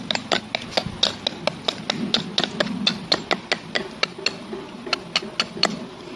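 Cold Steel Trail Hawk tomahawk, gripped short near the head, chopping into a small stick on a stump in quick, light strokes. It makes a run of sharp knocks, about four a second, with a brief pause and then a few more before stopping about five and a half seconds in.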